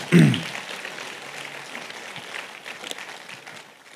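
Congregation applauding, the clapping dying away over the few seconds, with a brief voice sound just after the start.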